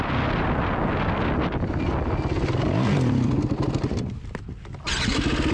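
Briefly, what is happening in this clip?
Yamaha WR450F dirt bike's single-cylinder four-stroke engine revving hard and pulling up through the gears at race pace, pitch climbing and falling again several times.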